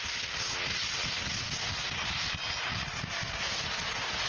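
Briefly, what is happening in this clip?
CASA 212-400's twin turboprop engines running on the ground, a loud steady propeller and engine drone.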